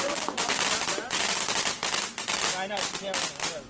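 Ground fountain firework spraying sparks with rapid, irregular crackling pops.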